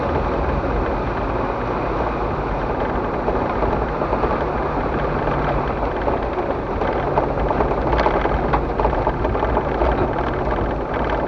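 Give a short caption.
Off-road vehicle driving slowly on a dirt trail, heard from inside the cabin: a steady low engine hum under tyre and road noise, with a few sharp knocks and rattles over the bumps.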